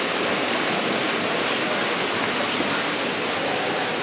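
Steady rushing of river water flowing over rocks in a canyon, an even wash of noise with no break.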